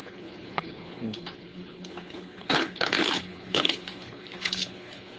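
Printed thermal sticker label paper rustling and crinkling as it is handled, after a couple of light clicks; the loudest rustling comes a little before the middle, in two or three quick bursts.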